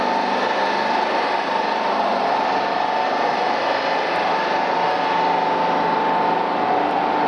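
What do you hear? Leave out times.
Autopulit automatic polishing machine's buffing wheel spinning against metal tubular seat frames.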